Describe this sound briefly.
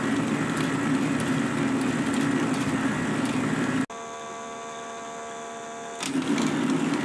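K'nex motor driving its plastic gear train and pin-tape chain at speed: a steady whir with faint ticking.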